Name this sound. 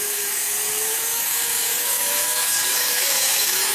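heat gun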